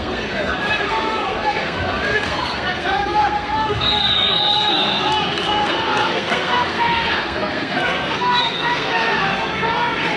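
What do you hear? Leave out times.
Gymnasium crowd of spectators talking and calling out, many voices at once.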